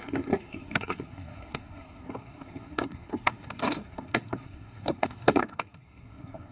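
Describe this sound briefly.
Clear plastic bottles crinkling and clicking in the hands as they are squeezed and shaken to tip small catfish out. The sound comes as irregular runs of sharp crackles with short pauses between them.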